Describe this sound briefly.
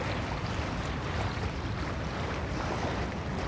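Rushing water of a river running high, with rain pattering onto the surface as fine ticks over the steady wash.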